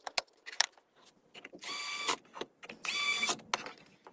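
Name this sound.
electric motor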